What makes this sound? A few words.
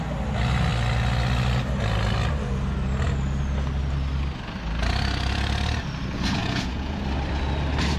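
truck engine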